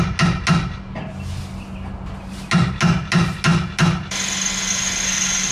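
Two quick runs of hammer blows, about three a second: a few near the start, then about six more near the middle. After the second run a steady hiss with a high thin whine sets in.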